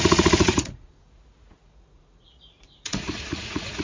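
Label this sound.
power tool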